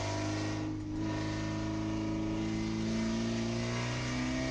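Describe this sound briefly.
Race car engine at full throttle, the pitch climbing through the gears with a brief break at each upshift.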